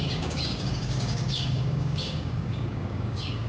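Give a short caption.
Sparrows chirping: a dozen or so short, downward-sliding chirps, scattered unevenly, over a low steady hum.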